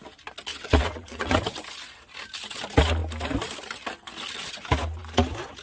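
Hand-operated percussion boring for a hand pump: the iron boring bit is hauled up and dropped down the water-filled casing pipe, landing with a heavy thud about every two seconds. Each thud is followed by a lighter knock.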